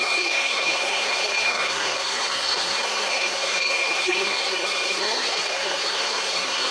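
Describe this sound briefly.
Table saw motor switched on and running with a steady high whine while a round wooden blank is turned by hand over the blade in a clamped square jig.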